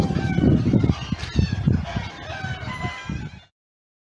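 A flock of chickens calling and clucking behind a hedge, over a loud low rumble on the microphone; it all cuts off abruptly near the end.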